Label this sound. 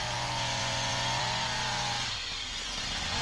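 chainsaw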